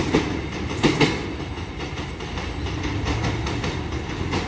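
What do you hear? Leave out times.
Long freight train of covered hopper wagons rolling past close by, wheels clacking over rail joints with a steady rumble.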